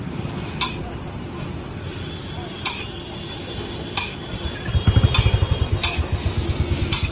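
Chow mein noodles sizzling and being tossed on a large flat griddle, with sharp clicks every second or so. About four seconds in, a loud, low, pulsing engine throb joins.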